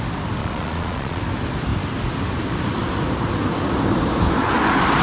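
Steady rain falling on wet pavement, with the hiss of a car's tyres on the wet road swelling louder over the second half as it approaches.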